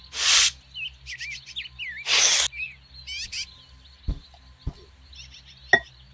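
Two short rushes of hiss as cocoa powder and flour are tipped into a glass mixing bowl, then three sharp knocks, the whisk against the bowl, in the second half. Faint bird-like chirps come and go in the background.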